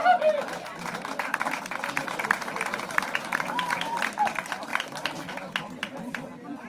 St. artin Hütte, Bayern
Zünftige Musik an heimeligen Platz.